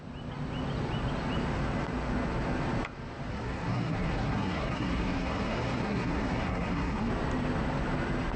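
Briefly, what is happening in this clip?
Steady jet-engine noise from the Boeing 747 Shuttle Carrier Aircraft ferrying the shuttle Discovery past at low altitude.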